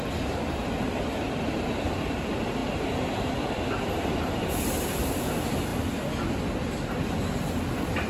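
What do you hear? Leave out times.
NYC Subway L train running at speed, heard from inside the car: a steady rumble of wheels and motors on the rails, with a few sharp knocks from the track.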